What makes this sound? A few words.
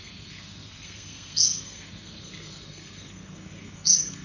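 bird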